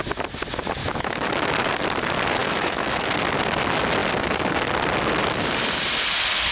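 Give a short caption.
Strong, gusty storm wind from a nearby supercell thunderstorm buffeting the microphone.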